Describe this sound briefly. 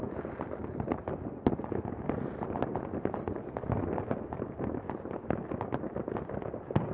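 Many fireworks and firecrackers going off all at once, a dense, continuous crackle of pops and bangs.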